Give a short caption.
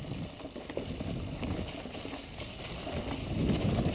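Mountain bike rattling and its tyres rumbling over a rocky, leaf-strewn dirt trail on a fast descent, with wind buffeting the microphone.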